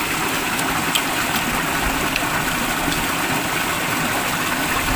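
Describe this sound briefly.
Steady rush of a shallow flowing stream over rocks.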